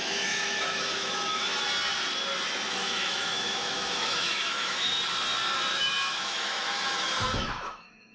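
Makita circular saw running at speed while it cuts across a wooden board. It spins down near the end, and after a short pause it runs again.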